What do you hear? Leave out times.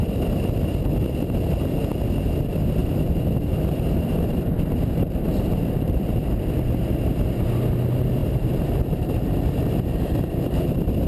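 Acura TL Type-S at speed, heard through a camera mounted outside the car: a loud, steady rush of wind on the microphone mixed with engine and tyre drone.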